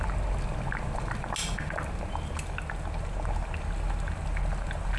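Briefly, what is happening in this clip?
Coconut and potato curry simmering in a steel pan, with a steel ladle clinking against the pan several times as it is stirred.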